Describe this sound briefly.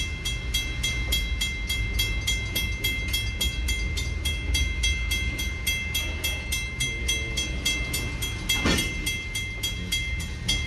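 Freight train of CSX open-top gondola cars rolling slowly past a road crossing, heard from inside a stopped car: a steady rumble of wheels on rail, with a handful of short sharp sounds from the cars.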